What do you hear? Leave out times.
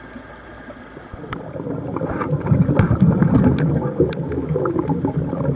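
Scuba diver's regulator underwater.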